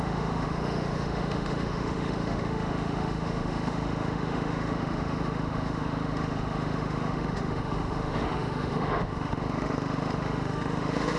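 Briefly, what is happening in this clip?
Honda CRF450 dirt bike's single-cylinder four-stroke engine running under way.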